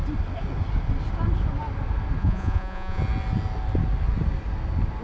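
Low, steady rumble of distant engines, with faint steady tones coming in about halfway through and dying away before the end.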